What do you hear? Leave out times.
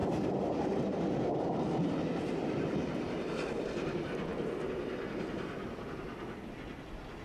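A steam locomotive hauling a train of coaches runs past.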